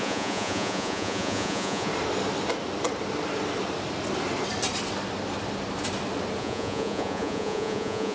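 Steady factory machinery noise with a low hum, broken by a few light metallic clinks.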